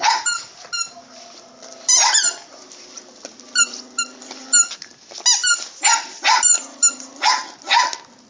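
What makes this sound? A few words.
dog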